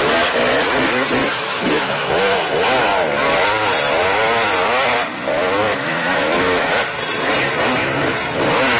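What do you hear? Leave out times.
Two-stroke motocross bikes, a Honda CR500 and a Suzuki RM250, ridden hard, loud throughout. The engine note rises and falls quickly and over and over with the throttle and gear changes.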